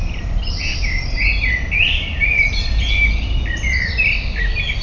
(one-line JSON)
{"date": "2021-06-04 21:01:00", "description": "21:01 Berlin, Königsheide, Teich - pond ambience", "latitude": "52.45", "longitude": "13.49", "altitude": "38", "timezone": "Europe/Berlin"}